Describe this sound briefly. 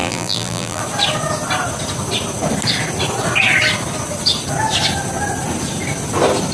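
Forest ambience of small birds chirping in short, scattered calls.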